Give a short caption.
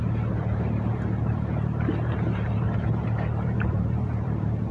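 A steady low engine hum with a few faint clicks over it.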